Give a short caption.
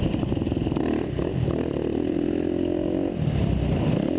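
KTM 350 four-stroke dirt bike engine ridden hard, revving up and backing off again and again as it accelerates and slows, with a few short knocks along the way.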